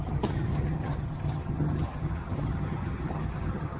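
Steady high-pitched insect buzz, with a low rumble underneath and one sharp click about half a second in.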